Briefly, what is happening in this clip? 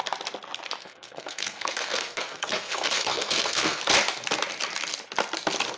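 Stiff plastic packaging of an action figure being handled and pulled apart as the figure is worked free of its tray.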